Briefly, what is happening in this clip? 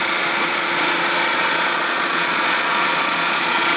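Cyclone WHE-252 10 HP waste-heat steam engine running steadily on 200 psi, 600 °F steam: an even mechanical whir with a constant hum and a hiss over it.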